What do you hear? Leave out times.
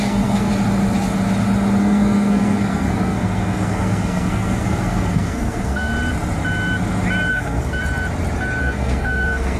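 Diesel engines of a wheel loader and a tractor running in a sand yard.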